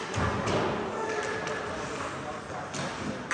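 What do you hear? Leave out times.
Ice hockey goalie practice: repeated thuds and knocks from goalie pads, sticks and pucks against the ice, net and boards, mixed with voices.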